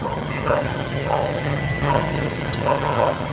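A dog barking repeatedly: about six short barks, roughly half a second to a second apart.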